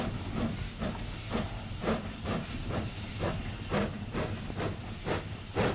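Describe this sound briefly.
Austerity 0-6-0 saddle-tank steam locomotive 68013 working a train, chuffing with a steady exhaust beat over a hiss of steam.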